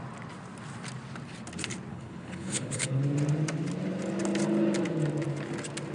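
Light clicks and scratches of puppies moving about in a plastic wading pool. About three seconds in, a low hum joins them, rising in pitch and then falling away over about three seconds.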